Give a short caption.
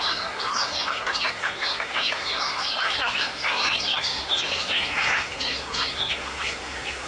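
Many birds chirping in a dense, continuous chorus.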